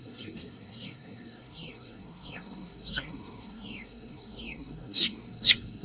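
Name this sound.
chick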